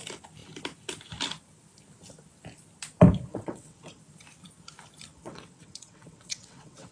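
Swallowing a drink of sparkling water from a plastic bottle close to the microphone, followed by scattered small clicks and crackles of mouth and bottle handling, with one louder knock about three seconds in.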